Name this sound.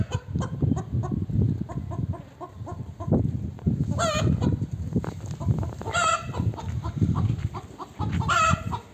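chicken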